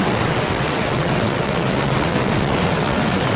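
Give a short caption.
Sea surf breaking and washing over shore rocks.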